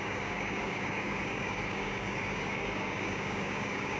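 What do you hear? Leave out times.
Crane truck's diesel engine running steadily to drive the hydraulics of its knuckle-boom crane, with a constant low hum, while the boom lifts a load.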